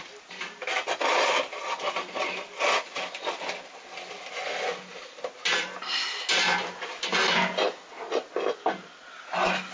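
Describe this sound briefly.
Plastic bowl scraping and rubbing around the inside of an aluminium saucepan as stiff cooked cassava dough is scooped and pressed into a mound, in a run of irregular scrapes.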